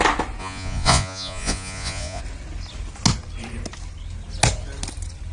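Short-handled hatchet chopping into green wooden sticks held upright on a wooden chopping block: three sharp strikes a second or two apart, with a few lighter knocks between.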